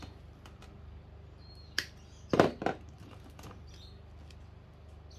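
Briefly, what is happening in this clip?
Tangled electrical cables with plastic plugs and power adapters being pulled apart and shifted about on a metal-topped workbench: irregular clacks and knocks.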